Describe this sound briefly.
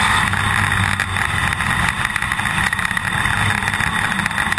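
IMCA stock car's V8 engine running hard at racing speed, heard from inside the cockpit, with the onboard camera rattling over it.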